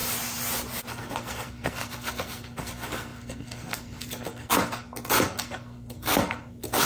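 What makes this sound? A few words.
knife chopping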